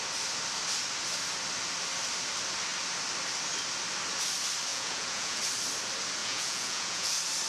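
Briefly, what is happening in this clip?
Sawmill conveyor machinery running: chain transfers and powered rolls carrying cants, a loud steady din with a few brief knocks.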